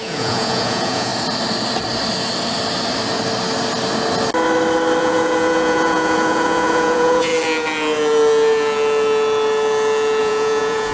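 DeWalt miter saw cutting through a cedar board, followed about four seconds in by a DeWalt three-knife thickness planer running steadily. The planer's pitch drops a little about seven seconds in as the board feeds through under load.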